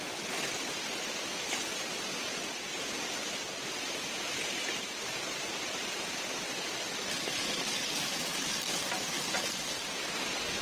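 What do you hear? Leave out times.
Steady rushing of a stream, with a higher sizzling hiss over it for most of the stretch from potato cubes frying in olive oil in a metal pan over a wood fire.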